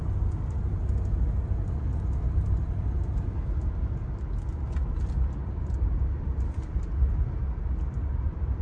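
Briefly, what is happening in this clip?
Steady low rumble of a 1978 Cadillac Coupe DeVille cruising at an even speed, its V8 engine and tyre noise heard from inside the cabin.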